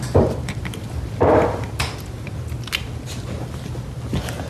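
Young puppies scuffling and mouthing plush toys on carpet: scattered soft knocks and scuffs, with one louder thump about one and a half seconds in.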